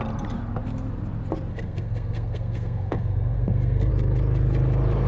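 Kitchen knife mincing garlic on a cutting board: many quick light taps of the blade, with a few sharper knocks, the loudest about three seconds in. A low steady hum comes up about one and a half seconds in.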